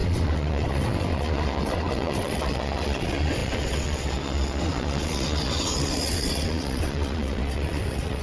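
Double-stack intermodal cars of a freight train rolling past: a steady heavy rumble with wheel clatter over the rail joints. A high wheel squeal rises over it just past the middle.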